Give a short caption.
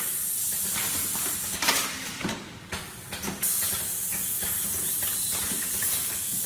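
Pneumatic automatic bag-filling machine running.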